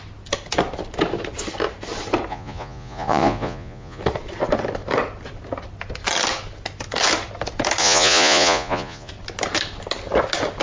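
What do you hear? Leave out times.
Hard clear-plastic display case of a GoPro camera box being pried open and handled: a run of sharp plastic clicks and taps.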